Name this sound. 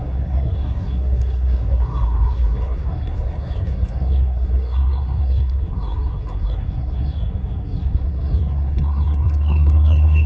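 chicken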